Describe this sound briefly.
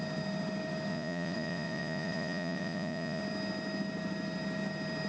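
Steady drone of a small aircraft's engine and rotor or propeller heard from inside the cabin in level flight, with a deep hum and several high steady whines running unchanged.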